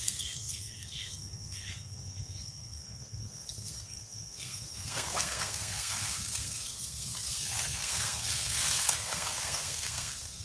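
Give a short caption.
Nylon dome tent fabric and poles rustling and rattling in swells as the tent is handled.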